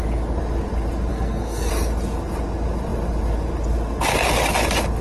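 Steady low rumble heard inside a car, with a short, louder scraping or rustling noise about four seconds in.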